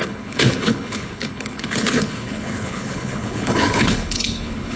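Utility knife slicing through the packing tape and cardboard of a shipping box: short scraping rasps, a few in the first second, one around two seconds and another near four seconds.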